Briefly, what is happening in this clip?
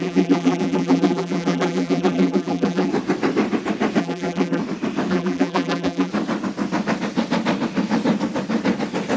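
Steam exhaust of GWR Castle-class 4-6-0 No. 5029 Nunney Castle, a four-cylinder engine, working hard up a gradient with a train: a rapid, steady beat from the chimney.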